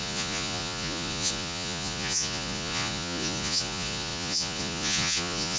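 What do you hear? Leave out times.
Plastic LEGO bricks and plates clicking as they are handled and pressed together: faint, irregular clicks.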